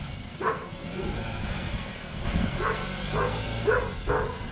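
A dog barking repeatedly, once early and then in a run of about five barks roughly half a second apart in the second half, over the low steady running of a pickup tow truck's engine as it moves a car on its wheel-lift.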